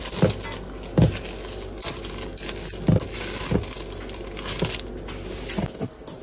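Metal spoon stirring stiff chocolate-chip cookie dough in a stainless steel mixing bowl: irregular clinks and scrapes of the spoon on the steel, with dull thumps as the dough is pushed and turned, a few each second.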